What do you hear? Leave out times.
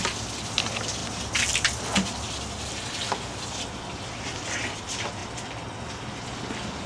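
Water from a garden hose running and splashing onto the ground: a steady hiss dotted with short, sharp splats.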